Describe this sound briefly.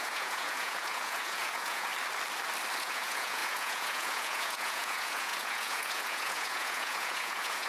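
Audience in an auditorium applauding.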